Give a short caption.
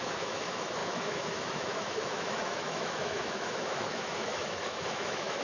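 Caledonia waterfall in Cyprus's Troodos Mountains, a tall mountain waterfall falling onto rocks: a steady, unbroken rushing of water.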